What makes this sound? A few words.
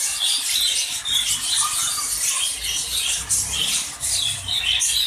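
budgie chick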